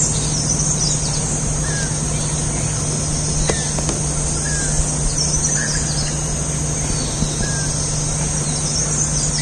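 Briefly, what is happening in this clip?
Outdoor ambience of insects, crickets giving a steady high buzz.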